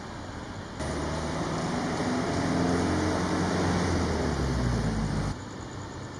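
Volvo FL road-rail truck's diesel engine running as it creeps along the rails. It comes in suddenly about half a second in, with a low pitched hum that shifts slightly in pitch, and cuts off abruptly near the end over a steady low background hum.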